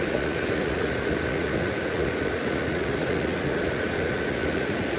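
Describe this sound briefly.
Steady rushing of a mountain stream cascading over granite boulders.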